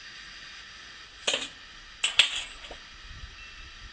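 Ceramic teapot clinking as it is handled: a sharp clink about a second in, a louder one about a second later, then lighter clicks and knocks near the end.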